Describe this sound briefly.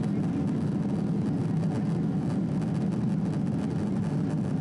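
Boeing 777-200's twin jet engines at takeoff thrust heard from inside the cabin: a loud, steady low rumble through the takeoff roll, liftoff and climb-out.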